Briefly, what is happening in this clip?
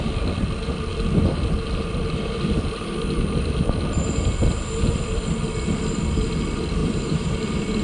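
Steady low rumble of a bicycle rolling along a paved path.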